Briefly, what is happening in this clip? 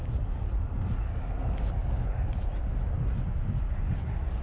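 Wind buffeting a GoPro Hero 10's built-in microphone while walking outdoors: a loud, uneven low rumble.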